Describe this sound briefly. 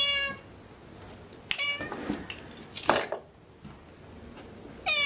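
A domestic cat meowing.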